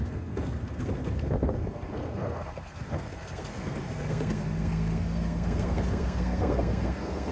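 Open jeep's engine running as it climbs a rough, rocky dirt track, with knocks and jolts from the uneven ground and wind buffeting the microphone. A steady engine drone holds from about halfway through to near the end.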